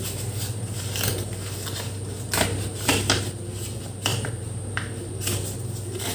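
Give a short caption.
A sheet of origami paper rustling and crackling faintly as hands fold and crease it, in a handful of short, irregular crackles over a low steady hum.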